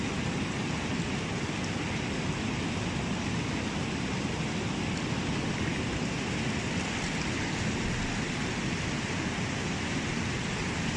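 Shallow, fast river rushing over a rocky bed: a steady, unbroken rush of water.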